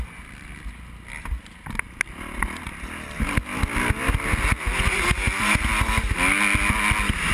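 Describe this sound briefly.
Dirt bike engine revving up and dropping back again and again as it is ridden around a motocross track, picked up by a bike-mounted action camera, with frequent sharp knocks and wind buffeting on the microphone.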